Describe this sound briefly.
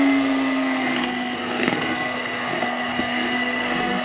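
Electric mixer motor churning thickened double cream into butter.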